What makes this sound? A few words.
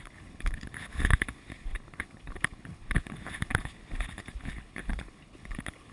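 camera handling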